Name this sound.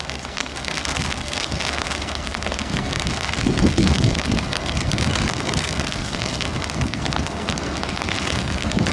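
diesel locomotive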